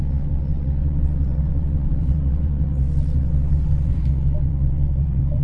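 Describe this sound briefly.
Dodge Scat Pack's 392 (6.4-litre) HEMI V8 heard from inside the cabin, running loud under throttle.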